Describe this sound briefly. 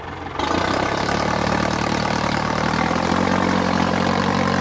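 Trial truck's diesel engine running steadily at low revs.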